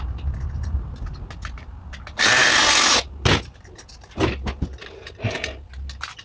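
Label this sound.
cordless drill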